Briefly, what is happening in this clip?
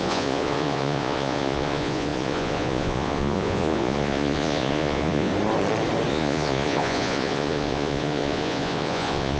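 Touring race car engines running hard past the trackside microphones, their pitch rising and falling as the cars accelerate and lift.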